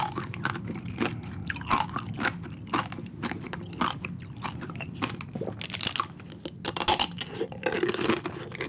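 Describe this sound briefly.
Strawberry tanghulu being bitten and chewed: the hard candied-sugar shell cracks and crunches between the teeth in many sharp, irregular crackles, along with chewing of the fruit.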